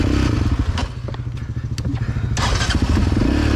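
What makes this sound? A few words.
ATV engine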